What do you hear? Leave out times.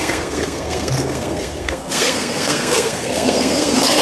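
Quad roller skate wheels rolling and scraping on a smooth rink floor as young roller hockey players skate past close by.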